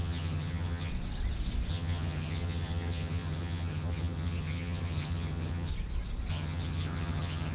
Washington DC, Madison Dr NW, Birds
USA, Virginia, Washington DC, Birds, Binaural
DC, USA, 15 November 2012